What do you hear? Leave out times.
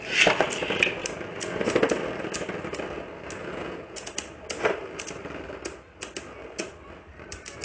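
Beyblade Burst spinning tops, World Spriggan and Tempest Dragon, battling in a plastic stadium.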